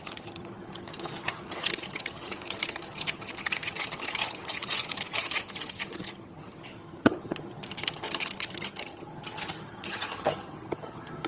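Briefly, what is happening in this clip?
Plastic instant-noodle seasoning sachets crinkling and tearing as they are opened and emptied over a plate of mi goreng, in bursts of crackling.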